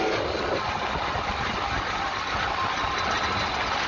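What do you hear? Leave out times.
1970 Balkan 50 moped's 50 cc two-stroke engine running under way, with wind rumble on the microphone.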